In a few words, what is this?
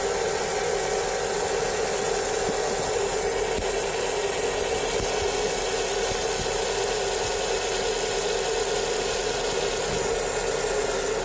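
car engine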